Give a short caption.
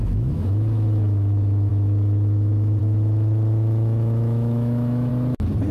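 The Innocenti Coupé's 1098 cc four-cylinder engine, heard from inside the cabin as the car is driven.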